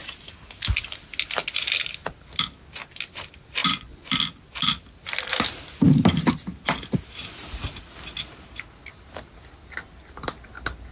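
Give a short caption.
Dry cat food rattling from a small cup into a wooden dish in a run of sharp clicks.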